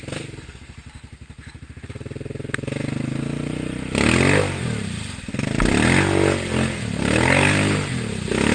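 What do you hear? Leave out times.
Yamaha Grizzly ATV engine under load while wading through deep muddy water.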